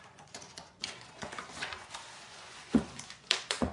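A cardboard box and a plastic-wrapped solar panel being handled as the panel is slid out of the box: scattered rustling and clicking, then a few sharp knocks about two and a half seconds in as they are laid on the table.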